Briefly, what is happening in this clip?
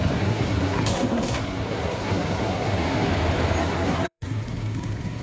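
Class 31 diesel locomotive's English Electric engine running as it draws slowly past along the platform. The low rumble grows louder as it nears.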